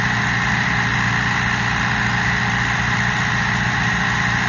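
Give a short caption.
A Komatsu crawler excavator's diesel engine running steadily as it travels and swings to load soil into a dump truck, along with an Isuzu dump truck's engine idling. The low engine note swells slightly a few times.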